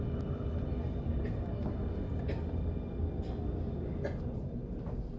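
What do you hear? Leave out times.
Keio 9000 series electric train heard from inside the car as it brakes into a station: low wheel and track rumble under the inverter motor tones, some of which fall in pitch as the train slows, with a few sharp clicks and squeaks from the running gear.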